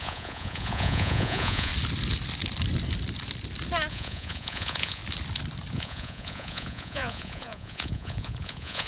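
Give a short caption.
Water sloshing and splashing as a mesh keepnet full of fish is hauled out of the lake.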